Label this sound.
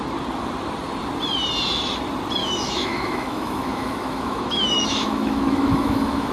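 red-winged blackbird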